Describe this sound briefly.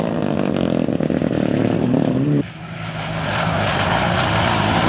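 A Mitsubishi Lancer Evolution rally car's turbocharged four-cylinder engine at hard throttle, revving up through the gears with a short drop in pitch at each shift.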